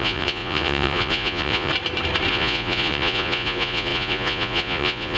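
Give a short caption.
Drill press running.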